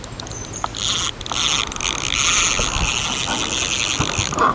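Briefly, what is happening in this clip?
Ultralight spinning reel being cranked against a hooked fish.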